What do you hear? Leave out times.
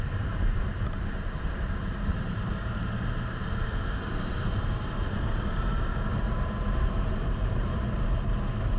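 Loud, steady wind buffeting on the microphone of a motorcycle at track speed, with a Yamaha MT-09's three-cylinder engine running underneath and a few faint rises and falls in pitch as the revs change.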